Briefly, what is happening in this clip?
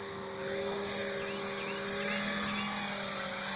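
Esky CPX electric RC helicopter in flight: a steady high whine of its motor and spinning rotors, the pitch shifting as it manoeuvres.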